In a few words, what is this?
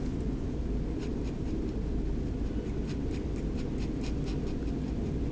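dip pen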